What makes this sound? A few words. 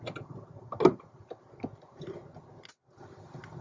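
cotter pin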